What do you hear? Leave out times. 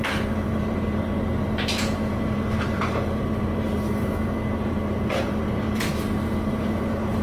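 A small appliance motor hums steadily.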